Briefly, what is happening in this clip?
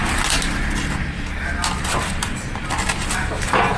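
Parchment paper rustling and crinkling as it is pressed and folded into a metal baking frame.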